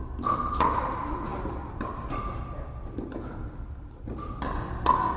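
Pickleball rally: a string of sharp pops from paddles hitting the hollow plastic ball and the ball bouncing on the hardwood floor, about eight or nine hits, each with a short ring that echoes in the gym hall.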